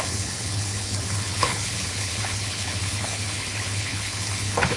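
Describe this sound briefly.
Chopped onion and turmeric sizzling steadily in hot oil in a stone-coated pot as raw chicken pieces are laid in to fry. Scattered light knocks and clicks run through it.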